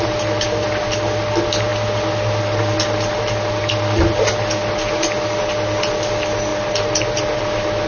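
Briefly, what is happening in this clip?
Light, scattered clicks and taps of a wooden fork handling a sausage on a wooden cutting board, over a steady low hum.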